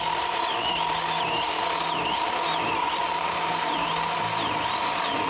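Battery-powered mini chainsaw running under load while it cuts through a thick woody vine. A steady electric motor whine with a higher chain whine whose pitch keeps dipping and recovering as it bites.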